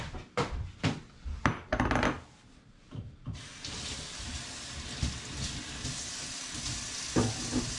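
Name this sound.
water tap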